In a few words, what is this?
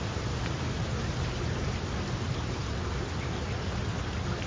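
rain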